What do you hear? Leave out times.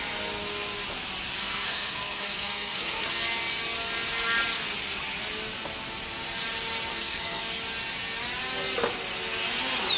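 Small electric motor and propeller of an indoor RC foam plane whining, the high pitch wavering up and down with the throttle.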